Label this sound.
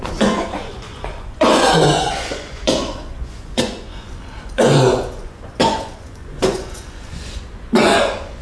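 cough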